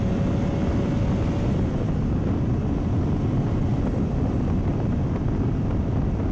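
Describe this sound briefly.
Porsche 956's twin-turbo flat-six heard from inside the car at racing speed. The engine note climbs and drops back at each upshift several times.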